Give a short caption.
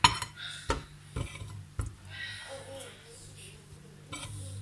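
A few sharp clinks and taps of a spoon against a container and a stainless steel pot, with soft scraping between them, as ground crayfish is spooned into the pot.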